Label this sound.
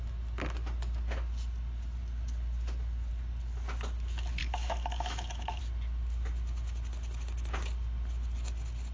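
desoldering gun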